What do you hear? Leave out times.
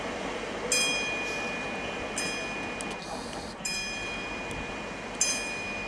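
Passenger train pulling away with a low rumble that slowly fades.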